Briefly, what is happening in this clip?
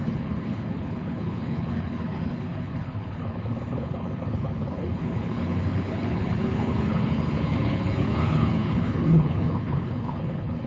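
Cummins ISL9 diesel engine of a 2010 NABI 40-foot suburban transit bus, heard from the rear of the cabin as the bus drives, a deep steady rumble.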